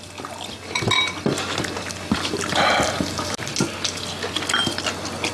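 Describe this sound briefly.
Chopsticks and utensils clicking against ceramic dishes and bowls, in scattered single clicks, with wet, messy eating sounds of braised pork backbone between them.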